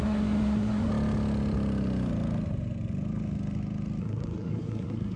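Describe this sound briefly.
ATV engine running loud.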